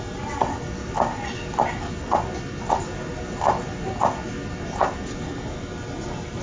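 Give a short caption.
Coconut milk heating in a wok over a gas flame, coming up to the boil.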